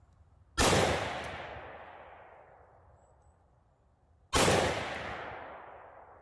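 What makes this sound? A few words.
gunshot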